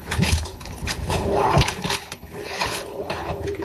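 Close rustling, scuffing and knocking of a fabric backpack being handled right next to the microphone, with a couple of heavier thumps.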